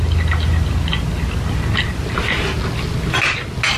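Eating at a plate: faint small clicks while chewing, then a few sharper taps of cutlery against the dish near the end.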